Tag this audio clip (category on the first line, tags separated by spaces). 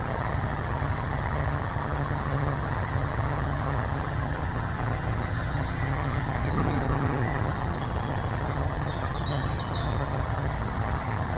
Soundscapes > Nature
nature phenological-recording raspberry-pi soundscape field-recording natural-soundscape alice-holt-forest meadow